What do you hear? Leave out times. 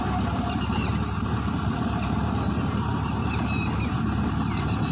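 Heavy diesel engine of a JCB backhoe loader running steadily as it works its arm and bucket through water hyacinth, a continuous low rumble.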